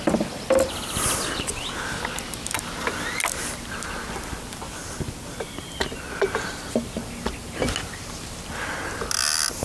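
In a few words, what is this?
rod bell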